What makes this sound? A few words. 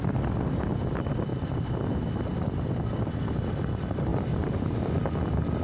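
motorcycle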